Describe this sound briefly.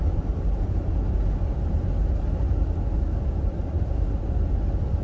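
Steady loud rumble of a Hyundai County-based camper van cruising, heard from inside the cab: engine and tyre noise, heaviest in the deep bass.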